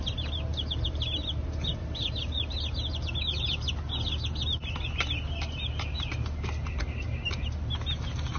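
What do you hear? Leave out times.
Young chicks peeping.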